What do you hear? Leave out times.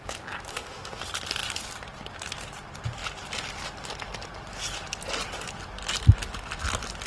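Plastic courier wrapping crinkling and tearing as a rolled parcel is cut open with a knife. A few sharp clicks stand out.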